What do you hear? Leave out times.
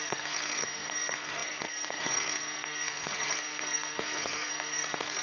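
Gyroplane intercom audio.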